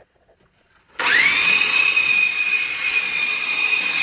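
Electric belt sander switched on about a second in: its motor spins up quickly to a steady high whine and keeps running.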